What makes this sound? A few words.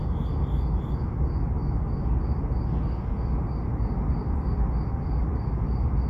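cricket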